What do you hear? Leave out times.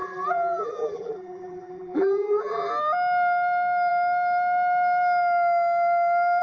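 Gray wolf howling in long, steady-pitched howls.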